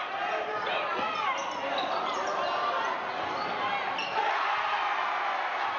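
Live gym sound of a basketball game in play: a basketball bouncing on the hardwood court amid steady crowd chatter, with short high sneaker squeaks.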